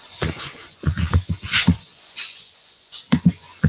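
Irregular clicks and short runs of crackling, a few seconds of scattered small noises picked up by a participant's microphone on a video call.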